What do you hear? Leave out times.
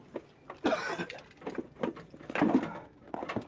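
Handling noise as cables and equipment are moved.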